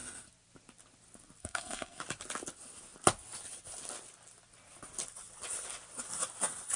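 A cardboard box being opened by hand: packing tape picked at and pulled free, then the flaps pulled open, giving scattered scrapes and rustles. One sharp snap about three seconds in is the loudest sound, and a run of crackly rustling comes near the end.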